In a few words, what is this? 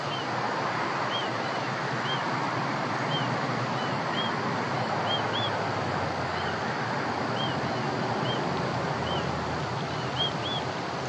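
animal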